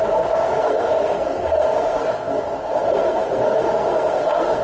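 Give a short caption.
Steady mechanical hum picked up underwater in a deep diving pool, with a few faint low knocks.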